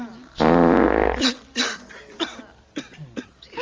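A loud, low buzzing fart sound lasting just under a second, starting about half a second in, as a carving knife cuts into a dried-out roast turkey and the bird deflates.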